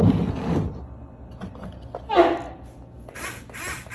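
Yigong radio-controlled model excavator working on a sand pile: its small electric drive motors whine in short spurts and its tracks clatter as it claws at the slope, with a quick run of clicks near the end.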